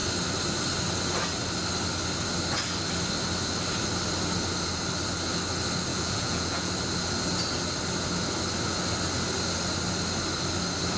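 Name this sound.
electric locomotive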